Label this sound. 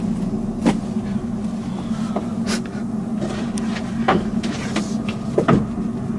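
household items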